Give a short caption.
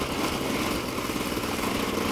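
Dirt bike engine pulling along a trail, its pitch climbing again and again with the throttle.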